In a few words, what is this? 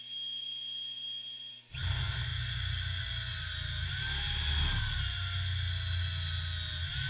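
bandsaw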